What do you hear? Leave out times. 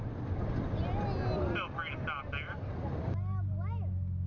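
Park tour train running, a steady low engine hum under indistinct voices of passengers.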